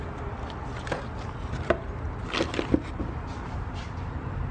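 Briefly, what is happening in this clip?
Plastic bags crinkling while bagged forged steel H-beam connecting rods are handled in a cardboard box, with a few sharp knocks and clicks of the rods shifting against each other and the box. A steady low hum runs underneath.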